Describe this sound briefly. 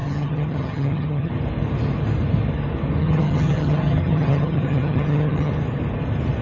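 A car driving up a winding road, its engine and tyre noise heard inside the cabin as a steady rumble.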